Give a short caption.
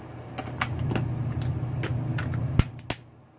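Metal crab cracker crushing Dungeness crab claw and leg shells.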